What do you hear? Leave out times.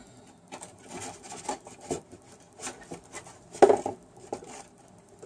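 Irregular light clicks and clatters of paint pots being rummaged through and handled.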